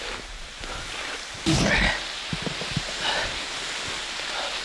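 Scrub branches brushing and rustling against a jacket and the camera as someone pushes through dense bush, with a louder burst of noise about two seconds in.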